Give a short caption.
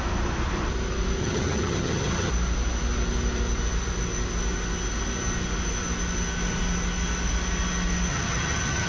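Steady drone of running machinery in a cruise ship's engine-room spaces: a strong low hum under a wash of mechanical noise, with a steady high whine over it.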